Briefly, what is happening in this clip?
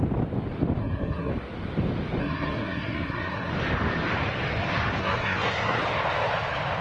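Boeing 737 jet engines heard during landing and the roll-out along the runway.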